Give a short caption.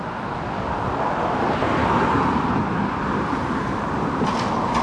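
City street traffic with a motor vehicle passing close by.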